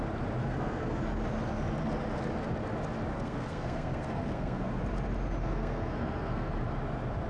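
Road roller's engine running steadily as the heavy steel-drum machine creeps along on concrete.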